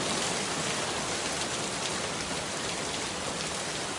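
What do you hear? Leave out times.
Steady rain on a window pane, swelling and easing a little.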